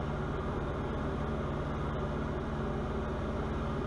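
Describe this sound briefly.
Diamond DA40 light aircraft's piston engine and propeller running at a steady cruise-climb power, an even drone heard from inside the cockpit in flight.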